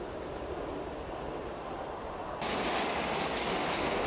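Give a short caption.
Metro train running, a steady rumble and rattle of wheels on the track.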